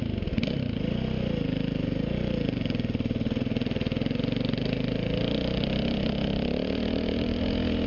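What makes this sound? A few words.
motorcycle engine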